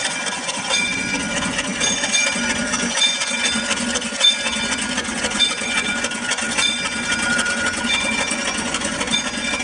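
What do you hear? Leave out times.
1943 Plymouth industrial locomotive running with a coach in tow.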